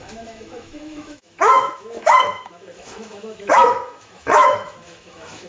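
A dog barking four times, in two pairs of two, each bark short and sharp.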